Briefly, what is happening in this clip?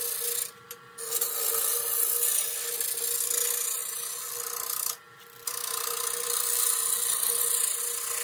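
Laguna Revo wood lathe spinning a dry tea tree (melaleuca) branch while a gouge rounds it into a cylinder: a steady hum from the lathe under the scraping hiss of the gouge peeling off shavings.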